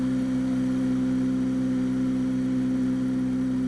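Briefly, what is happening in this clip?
Cessna 172's single piston engine and propeller running steadily in cruise, a constant drone with a strong low tone.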